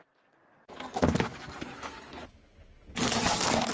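Car tyre rolling slowly over small food items on asphalt and crushing them: two bursts of dense crunching and cracking, one starting about a second in and another near the end, the later one with walnut shells cracking under the tyre.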